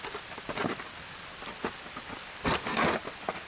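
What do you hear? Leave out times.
Hand food-prep sounds: a metal tool scraping and knocking in a wood-fired brick oven, clicks and light knife work on a wooden board.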